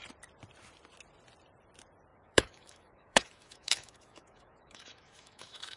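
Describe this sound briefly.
Hatchet blows splitting sticks held upright on a log into kindling.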